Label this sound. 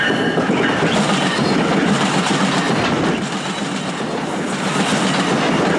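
train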